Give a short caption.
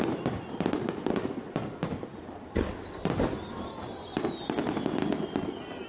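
Aerial firework shells bursting in a rapid barrage: many sharp bangs in quick succession, some close together in clusters. A few faint whistles fall slowly in pitch among them.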